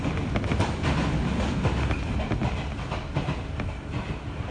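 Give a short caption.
Jōmō Electric Railway 700 series electric train (ex-Keio 3000 series) running at speed, heard from inside the car: a steady rumble of wheels on rail with scattered clacks from rail joints.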